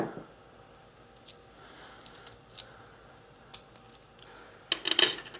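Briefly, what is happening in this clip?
Metal washers and a bolt clinking as they are handled and fitted together.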